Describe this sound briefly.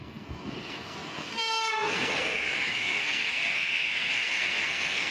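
Passenger train passing close at speed.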